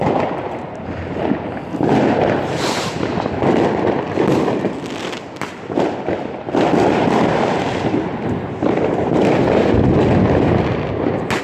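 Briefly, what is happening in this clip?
Many fireworks going off at once all around: a constant rattle of overlapping bangs and crackles, with several heavier spells of louder explosions.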